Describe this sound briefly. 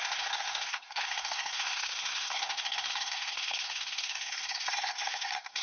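Handsaw crosscutting a softwood 2x4.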